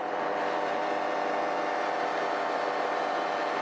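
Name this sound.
paramotor engine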